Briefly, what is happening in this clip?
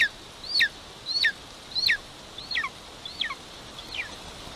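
Golden eagle eaglet begging.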